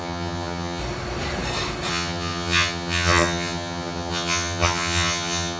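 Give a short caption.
Steady hum of commercial kitchen ventilation.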